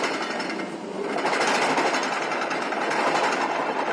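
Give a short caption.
Excavator-mounted hydraulic vibratory pile hammer driving a steel pipe pile into sand.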